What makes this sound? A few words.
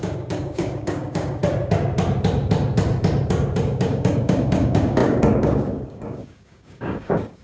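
hammer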